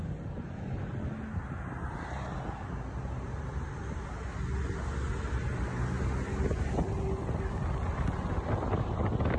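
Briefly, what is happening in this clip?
Jeeps driving in convoy.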